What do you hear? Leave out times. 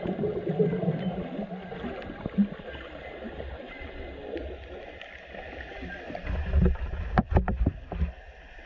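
Muffled underwater sound of a freediver swimming near a murky lakebed, picked up by a camera under the water: a continuous gurgling, rushing water noise with scattered clicks and knocks.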